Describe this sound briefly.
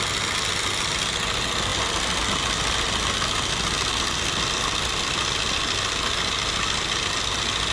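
Radial engine of an open-cockpit biplane running steadily in flight, mixed with the rush of wind past the airframe.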